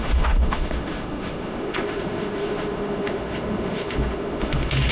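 Tarot deck being shuffled by hand: soft card rustles and light clicks, busier near the start and again near the end, with a quieter stretch in between.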